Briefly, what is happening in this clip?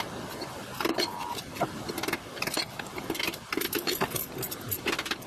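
Claw hammer striking the handle of a screwdriver held against a small transformer, driving it in to smash the casing open for its copper: a string of sharp, irregular metal clinks and knocks.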